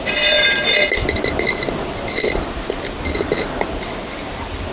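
Pliers clinking and snapping against the bottom of an upturned terracotta pot as bits are broken away around its drainage hole. A short ringing clink comes about a third of a second in, then scattered small clicks and chinks.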